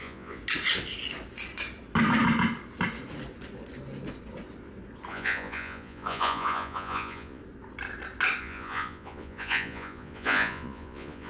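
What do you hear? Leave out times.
Several dogs barking in short, irregular outbursts, with sharp clicks in between.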